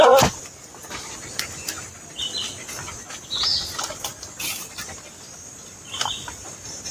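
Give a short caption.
Digging tool working into soil at an animal burrow.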